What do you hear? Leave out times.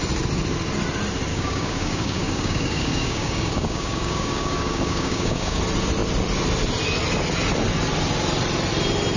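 Steady low rumble of wind and engine noise from riding on a motorbike through town traffic.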